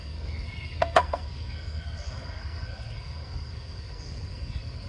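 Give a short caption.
Steady high-pitched drone of forest insects, with short repeated chirps and a few sharp clicks.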